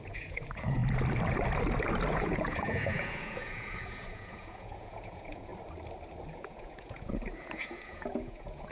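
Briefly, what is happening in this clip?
Underwater breathing of a diver.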